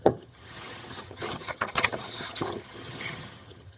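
Handling noise from a paper wall sign as its number card is changed: a rustle of paper or card with scattered light taps and clicks, the rustle thickest in the middle.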